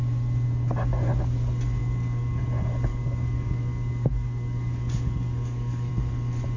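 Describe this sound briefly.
Blower of a Coleman manufactured-home gas furnace with a constant-torque ECM motor, running with a steady low hum and faint whine.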